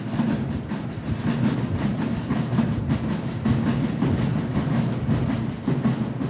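Heavy rain pouring down: a steady, dense rush with irregular spatters and splashes.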